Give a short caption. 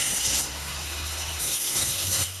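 Steady scraping and rubbing of a hand tool as a part is cleaned up before painting, broken by a few short pauses.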